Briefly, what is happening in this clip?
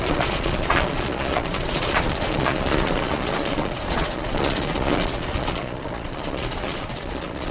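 Motorhome driving, heard inside the cab: steady engine and road noise with scattered knocks and rattles from the vehicle on a road full of potholes.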